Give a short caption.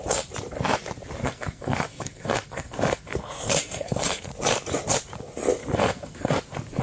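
Close-up chewing of dressed salad: crisp, wet crunches of lettuce and cucumber in a steady rhythm of bites, picked up by in-ear binaural microphones.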